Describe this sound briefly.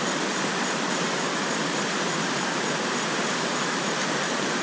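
Steady rushing of flowing water from a rainforest creek, an even wash of sound with no rhythm or change in level.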